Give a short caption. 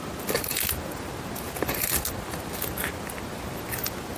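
Eastern Hermann's tortoise biting and tearing crisp leafy greens such as chicory.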